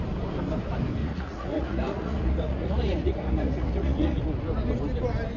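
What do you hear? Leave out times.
Chatter of a group of people, with a steady low rumble of an idling boat engine underneath.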